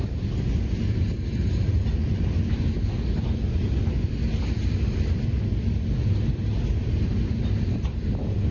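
Freight train of tank cars rolling past at close range: a steady, loud, low rumble of steel wheels on the rails.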